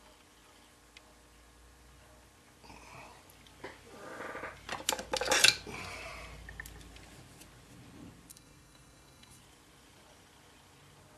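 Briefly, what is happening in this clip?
Small metal handling sounds of pliers gripping and twisting a bent clock arbor to work its lantern pinion off.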